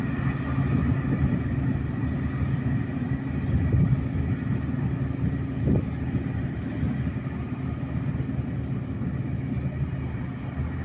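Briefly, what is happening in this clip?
Diesel engines of earthmoving machines running steadily as a low hum, with a few brief knocks.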